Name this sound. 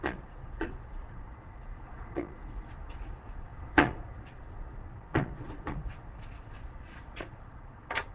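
handling knocks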